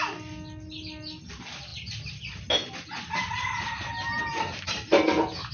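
Rooster crowing: a held call that ends about a second in, then another drawn-out call about two and a half seconds in. A few light knocks fall between the calls.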